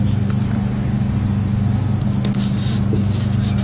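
A marker writing on a whiteboard: a few faint, short strokes, the clearest about two and a half seconds in, over a steady low hum.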